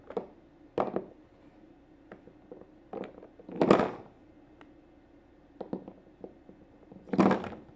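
Small plastic toy figures knocked and shuffled on a hard tabletop: about six short knocks and scrapes, the loudest about a second in, midway and near the end.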